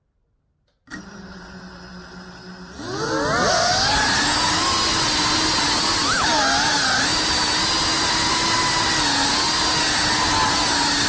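A 3.5-inch FPV quadcopter's brushless motors: a steady hum at low speed, then a rising whine as they spin up to a loud, steady high-pitched whine with a brief wobble in pitch partway through. The sound cuts off suddenly near the end.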